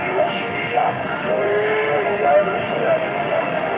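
A distant station's voice coming in on skip through a Stryker SR-955HP radio's speaker, thin and garbled, half-buried in steady static so no words come through clearly.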